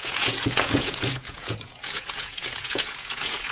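Clear plastic parts bag crinkling and rustling as a new clutch master cylinder is unwrapped by gloved hands, with small clicks and knocks of parts being handled; busiest in the first couple of seconds, then sparser.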